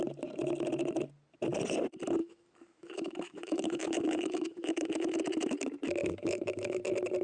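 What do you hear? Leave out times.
A small hand carving gouge cuts and scrapes into a wooden relief in quick, short strokes.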